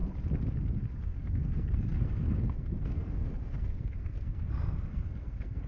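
Mountain bike rattling and bumping over a rough dirt trail, with a dense run of small knocks over a steady low rumble and wind buffeting the microphone.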